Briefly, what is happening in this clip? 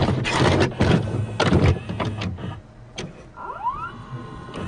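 Videocassette recorder mechanism loading and starting a tape.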